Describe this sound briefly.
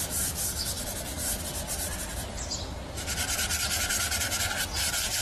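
Dry pastel being worked on sketchbook paper.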